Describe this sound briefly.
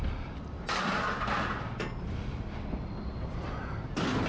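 Scrap metal from a discarded grill clanking and banging as it is handled, with many separate knocks and rattles, some ringing briefly, over a steady low hum.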